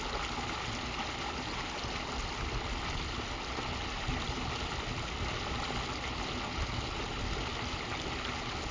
Soundscapes > Nature
Irrigation Waterfall
Waterfall within an irrigation ditch recorded on my phone microphone the OnePlus 12R
splash, waterfall, water